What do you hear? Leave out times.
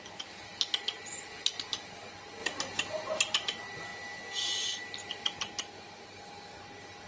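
A kitten's claws ticking and scrabbling on a ceramic tile floor as it pounces on and paws at a cable: quick, irregular clicks in little clusters.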